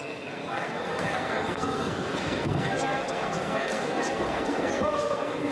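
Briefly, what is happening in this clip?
Freestyle wrestling bout in a large echoing sports hall: background voices around the hall, scattered thuds of the wrestlers on the mat, and a few short, high-pitched tones at two different pitches.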